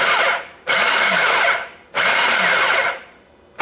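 Food processor pulsed four times, each pulse a whir of under a second with a short gap between, the blade chopping a flour, butter, water and vodka mixture into pie dough.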